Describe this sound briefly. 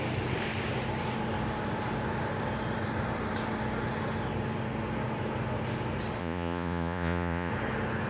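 Fire engines' diesel engines running steadily close by, a constant drone with a steady hum, broken by a few brief knocks.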